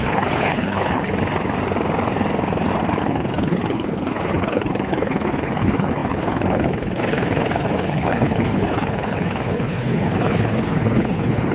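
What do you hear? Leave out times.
Loud, steady rotor and turbine noise from Marine Corps military aircraft: an MV-22 Osprey tiltrotor running on the ground, and a CH-53 heavy-lift helicopter hovering. The sound changes abruptly at a few cuts.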